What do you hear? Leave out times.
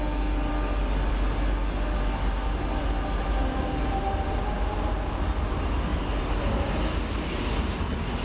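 Passenger train coaches rolling past along the platform: a steady rumble of wheels on rails.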